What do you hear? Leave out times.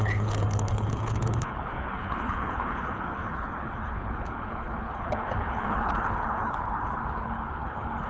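Wind buffeting a bicycle-mounted camera's microphone over steady traffic and road noise, with scattered clicks and knocks.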